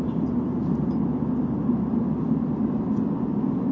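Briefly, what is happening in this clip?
Steady cabin noise of an Airbus A320 in flight: an even, low rumble of engines and airflow around the fuselage. Faint rustles of catalogue pages being turned sit on top of it.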